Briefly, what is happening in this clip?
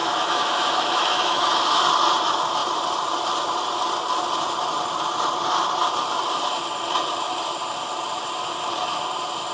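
MAPP gas torch burning steadily into a small firebrick forge, a constant rushing hiss, while a blade held in tongs heats for hardening.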